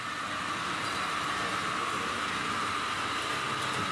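H0-scale model train running on the layout's track: a steady mechanical whir with a high steady hum, growing louder over the first second and then holding.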